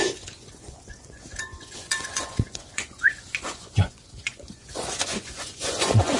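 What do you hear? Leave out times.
Dry fallen leaves rustling under a large dog's nose and paws as it sniffs and roots through them.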